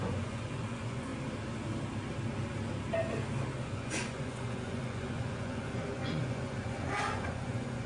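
A steady low hum runs under an omelette cooking in a frying pan on a gas stove. A metal utensil clinks sharply against the pan twice, about halfway through and near the end.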